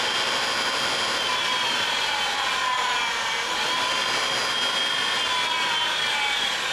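48-volt electric motor of a converted 1967 Kawasaki A1-SS spinning with no load on its bare output shaft under throttle: a steady whine that dips about three seconds in, climbs again, then slows and falls in pitch near the end.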